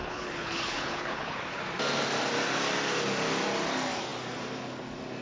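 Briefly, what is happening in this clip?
SUV engines revving hard as each vehicle climbs a sand dune, in turn a Mitsubishi Pajero Sport, a Toyota Fortuner and a Ford Endeavour, with tyres churning sand.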